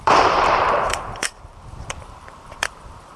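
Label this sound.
pistol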